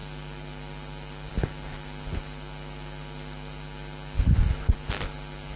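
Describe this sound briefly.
Steady mains hum in a headset microphone, broken by about ten short, irregular puffs of breath blowing on the mic as a cyclist exhales while pedalling a spin bike.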